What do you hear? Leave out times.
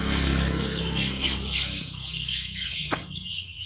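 Many caged parakeets chirping and calling over one another in quick, short falling notes.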